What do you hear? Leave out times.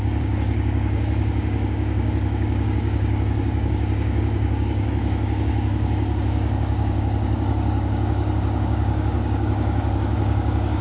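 Class 55 Deltic diesel-electric locomotive, its two Napier Deltic two-stroke engines running with a steady low drone as it moves slowly past.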